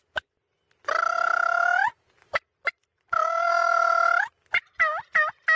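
Turkey calls: two long notes held at a steady pitch, each about a second, then a quick run of about six short dipping notes near the end, with a few sharp clicks between.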